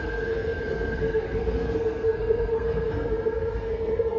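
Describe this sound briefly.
Electric commuter trains moving through a station.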